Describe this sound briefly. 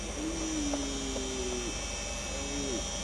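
Three faint animal calls over a steady high whine.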